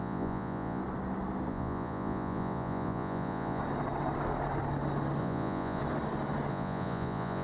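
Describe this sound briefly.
Class 171 Turbostar diesel multiple unit pulling away from a station.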